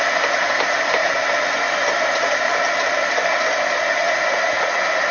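Heat gun running steadily, blowing hot air with a steady motor whine under the rush, warming melted crayon wax to a workable softness.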